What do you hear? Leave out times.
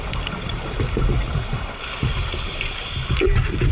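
Scuba breathing through a regulator, heard from a camera underwater.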